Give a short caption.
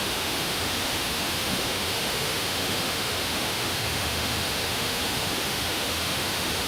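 Waterfall's steady rush of falling water.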